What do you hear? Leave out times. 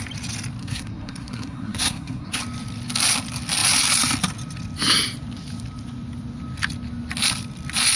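Dry leaves, pine needles and twigs crunching and scraping in irregular loud bursts as a small electric RC truck drives through forest litter.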